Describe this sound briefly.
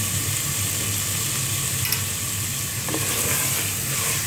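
Minced meat (qeema) sizzling as it fries in an aluminium pot, a steady sizzle over a low hum.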